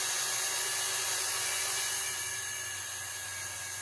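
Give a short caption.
Cordless drill spinning a foam buffing pad against the painted shell of a motorcycle helmet, a steady motor whine as the pad buffs through the top coat of paint.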